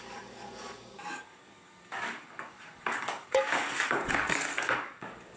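Kitchen clatter of dishes, pans and utensils knocking together, starting about two seconds in. A little past the middle comes one sharp metallic clang that rings briefly.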